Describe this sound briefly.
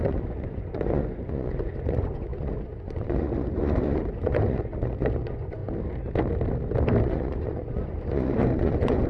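Bicycle rolling over a rough dirt and gravel road, tyres crunching and the bike rattling with frequent knocks over bumps, with a low wind rumble on the microphone.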